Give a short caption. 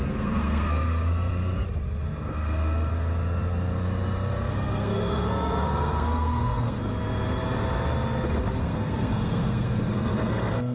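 Yamaha MT-09's 847 cc three-cylinder engine through an Akrapovic full-system titanium exhaust with no baffle, accelerating and shifting up through the gears. The revs climb and drop back at each change.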